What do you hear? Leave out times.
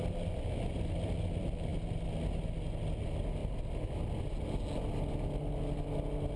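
Cabin sound of a 1986 Porsche 944 at track speed.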